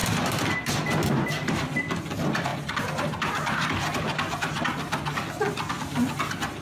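A bulldog puppy's paws and claws tapping on a moving treadmill belt as it walks, in quick, irregular clicks.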